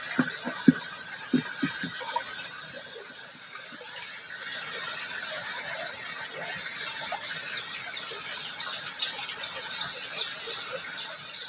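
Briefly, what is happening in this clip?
Water of a small ditch flowing steadily.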